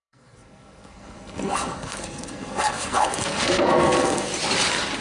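A backpack being handled close by: its zipper drawn in several quick rasping strokes amid rustling fabric. The sound begins about a second in after silence and is loudest near four seconds in.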